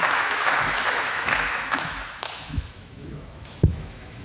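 Audience applause that dies away over the first few seconds, then a few dull thumps, the loudest shortly before the end.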